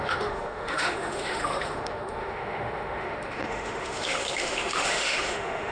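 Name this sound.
dripping water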